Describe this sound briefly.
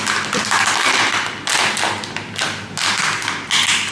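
Clear plastic packaging sleeve crinkling and rustling as a small softcover photobook is handled on a wooden table. It comes as a dense run of irregular crackles mixed with light taps of the book on the wood.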